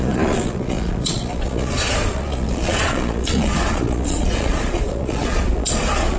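Grapes being plucked from the bunch and chewed close to the microphone: soft wet chewing and mouth sounds, with a few sharp clicks.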